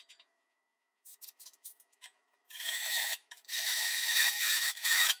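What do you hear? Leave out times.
Cordless drill running a cone-shaped carbide burr into a steel plate to countersink a bolt hole. There are short bursts of the bit catching the steel.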